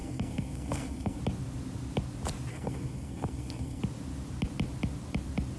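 Stylus tip tapping and clicking on a tablet's glass screen during handwriting: faint, irregular ticks at a few a second, a little louder about four and a half seconds in.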